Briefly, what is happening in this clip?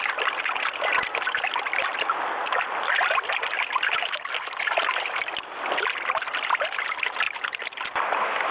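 Water splashing and sloshing in a bucket of seawater as a hand swishes through it, in short irregular splashes.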